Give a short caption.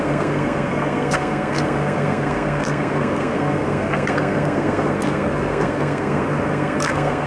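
Close-up chewing and wet mouth sounds of someone eating a soft mix of rice, macaroni and lentils by hand: scattered small clicks and smacks over a steady low hum.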